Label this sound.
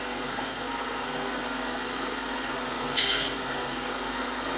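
background hum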